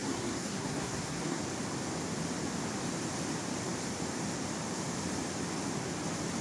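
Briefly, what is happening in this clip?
Steady rushing water, an even roar with no breaks or changes.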